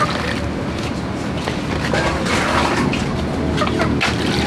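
Water poured from a plastic scoop into a stainless steel basin and sloshed around as vegetables are washed by hand. A single sharp knock comes about three and a half seconds in.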